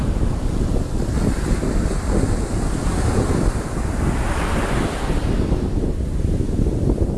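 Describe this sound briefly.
Wind buffeting the microphone with a steady low rumble, over waves washing onto a sandy beach.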